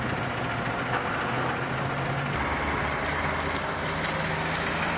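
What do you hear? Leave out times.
Truck engine idling steadily, with voices in the background.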